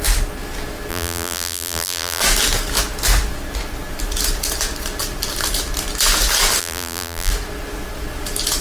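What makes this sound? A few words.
card pack wrapper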